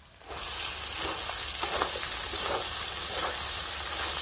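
Duck pieces sizzling on a large flat metal griddle (tawa) while a long metal spatula stirs and scrapes them in repeated strokes. The frying sound starts suddenly about half a second in.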